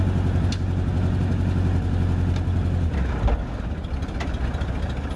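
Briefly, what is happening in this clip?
1959 Chevrolet Viking tow truck's engine idling steadily with the hood up.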